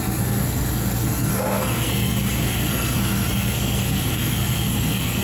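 Band saw with dust extraction running steadily with a low hum, cutting pine blocks. About one and a half seconds in, the sound brightens as the blade bites into the wood.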